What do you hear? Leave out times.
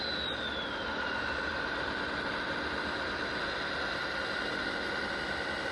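Radio-controlled model wheel loader and trucks at work: a steady mechanical whine of small motors and hydraulics.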